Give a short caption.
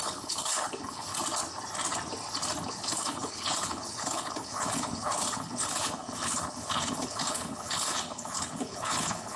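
Inalsa espresso coffee maker's steam wand frothing milk in a mug.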